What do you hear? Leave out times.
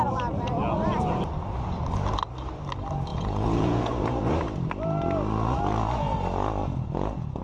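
Many off-road racing motorcycle engines revving and running together, their pitch rising and falling, with people's voices mixed in.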